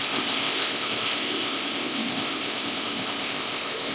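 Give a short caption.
Chicken sizzling steadily on a hot ridged grill pan.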